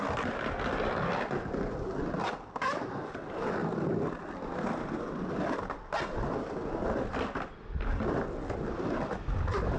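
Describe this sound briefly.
Skateboard wheels rolling and carving around a concrete bowl, with repeated sharp clacks and knocks of the board and trucks on the concrete.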